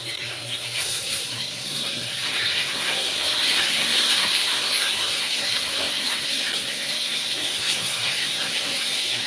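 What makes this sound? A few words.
running water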